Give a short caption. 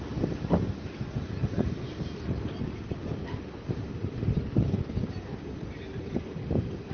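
Train running along the track, heard from inside the carriage.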